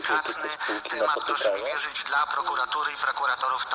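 Speech only: a man talking continuously, as heard from a radio broadcast.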